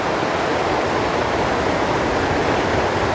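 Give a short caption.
Steady rush of a fast mountain stream tumbling over rocks, with wind buffeting the microphone.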